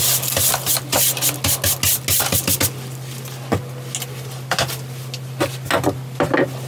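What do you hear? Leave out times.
Metal parts of a pressure washer wand being handled and reassembled by hand: scattered clicks, taps and scrapes of brass fittings and tools on a wooden bench.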